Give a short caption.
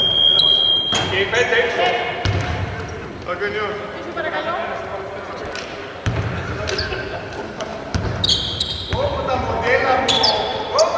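Sounds of a basketball game echoing in a large, near-empty arena: players' voices calling out, a basketball bouncing on the hardwood court, and short high squeaks of sneakers.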